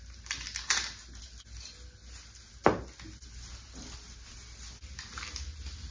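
Artificial Christmas tree being handled during assembly: faint rustling, a short crackle about half a second in and one sharp click about two and a half seconds in.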